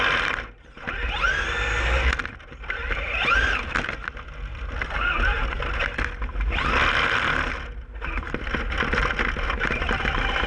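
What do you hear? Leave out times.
Traxxas Stampede RC truck driving over a gritty road, heard on board: a steady low rumble and crunch of the tyres on loose gravel, with the motor's whine rising and falling as the throttle changes.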